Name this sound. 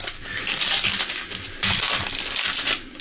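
foil wrapper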